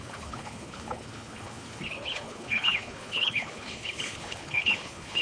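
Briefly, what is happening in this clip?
A bird chirping.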